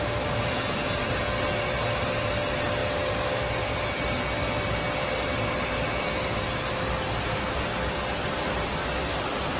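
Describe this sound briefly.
Car wash dryer blowers running with a steady rush of air and a faint steady whine.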